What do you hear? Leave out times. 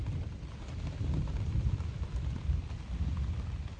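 Heavy rain pouring down in a thunderstorm.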